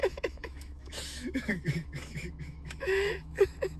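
Indistinct voices talking and laughing over a steady low hum.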